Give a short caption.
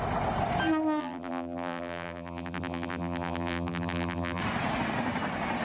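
WAP-7 electric locomotive's horn sounding as it approaches.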